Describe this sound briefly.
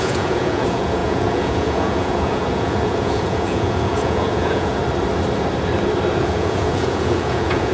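Steady roar of a glassblowing hot shop's furnace and glory-hole burners.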